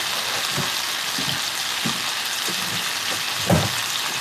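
Chicken and spinach sizzling steadily in a frying pan as their soy sauce and sake sauce reduces, with one sharp click about three and a half seconds in.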